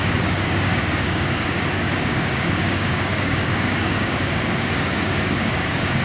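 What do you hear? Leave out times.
Whitewater rapids of the Kootenai River rushing below the falls: a steady, even rush of water.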